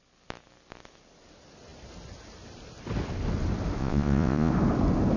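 Rushing, rumbling noise with a few sharp cracks about half a second in. It rises slowly from near silence, jumps much louder about halfway through and keeps building, with a rising rush near the end.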